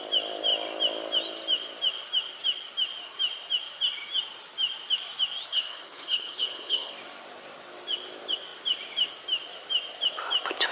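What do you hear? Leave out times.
Forest ambience: a steady high insect drone with scattered bird calls.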